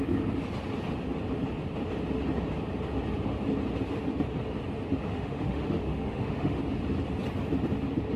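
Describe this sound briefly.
Passenger train running along the track, heard from inside a carriage: a loud, steady noise of wheels and coach with a faint steady hum.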